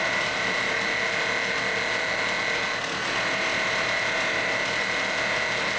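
Grinder running with a steady high whine while a piece of flat steel bar is held against the wheel and ground.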